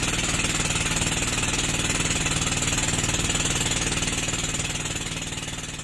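A small engine running steadily, fading out near the end.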